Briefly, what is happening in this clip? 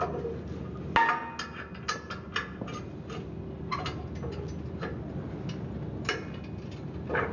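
Irregular metal clinks, clanks and knocks from the steel jack stands and pins on a planter hitch being handled and moved, with a few louder clanks. A steady low hum runs underneath.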